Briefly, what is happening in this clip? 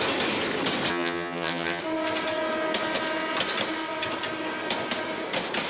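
Bangladesh Railway diesel locomotive passing at close range, sounding its horn.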